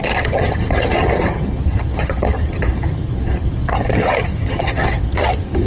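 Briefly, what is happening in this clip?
Small craft snips cutting paper: short, irregular snips as a small stamped shape is cut out by hand.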